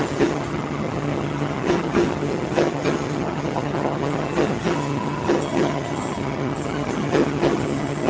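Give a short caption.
Indonesian passenger coaches rolling past at low speed, their wheels clacking over rail joints in close pairs of beats, with thin high wheel squeals now and then.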